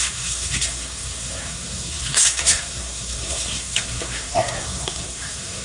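Yu-Gi-Oh! trading cards handled in the hand, sliding and rubbing against each other as cards are moved through a stack, in short soft rustles; the sharpest about two and a half seconds in.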